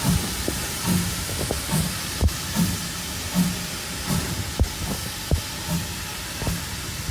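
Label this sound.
steam locomotive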